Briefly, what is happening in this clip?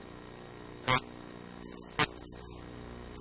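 Speech in short, harsh-sounding bursts that are hard to make out, over a steady electrical hum.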